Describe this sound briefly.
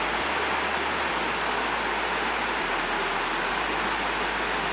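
Waterfall water rushing and splashing over rocks, a loud, steady rush that holds the same level throughout.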